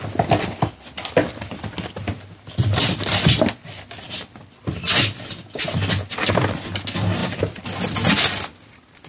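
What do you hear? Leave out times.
Kittens play-wrestling on blankets and bedding: irregular rustling, crinkling and scratching as they tumble and scrabble over the fabric.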